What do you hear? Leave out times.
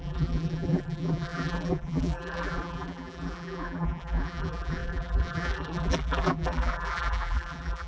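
Skateboard wheels rolling on a concrete bowl, the noise swelling and fading as the rider carves back and forth across the transitions. Several sharp clacks from the board and trucks come through.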